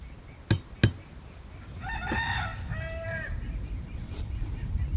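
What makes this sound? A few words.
rooster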